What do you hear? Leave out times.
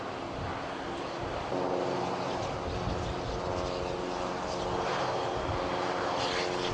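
Jet airliner engine noise on an airport ramp: a steady whine of several tones over a broad roar.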